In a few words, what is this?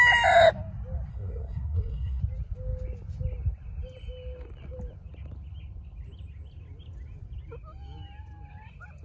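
rooster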